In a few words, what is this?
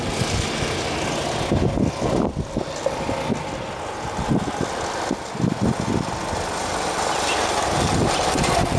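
lawn tractor engine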